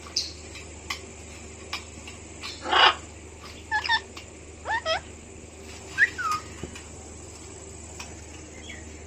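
Indian ringneck parakeet giving short, scattered chirping calls that glide up and down in pitch, with a louder, harsher squawk about three seconds in.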